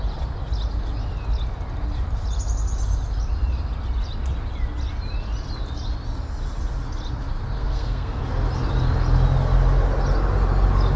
all the mornings of the ... - mar 16 2013 sat
Maribor, Slovenia, March 2013